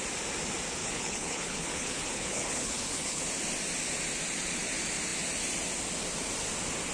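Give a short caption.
Aharbal waterfall rushing.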